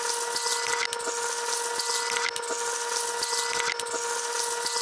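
Electrolysis rust-removal bath fizzing, with fine crackling and ticking of gas bubbles over a steady pitched electrical hum.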